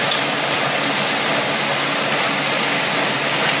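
French fries with jalapeno and onion slices deep-frying in peanut oil, a steady sizzle of bubbling oil. The fries are near done, mostly floating as they crisp.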